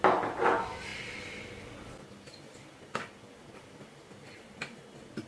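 Two knocks about half a second apart as a small camera body is set down on a desk, with a brief ringing after. Then a few light clicks as an industrial camera is handled and fitted onto a microscope's C-mount lens.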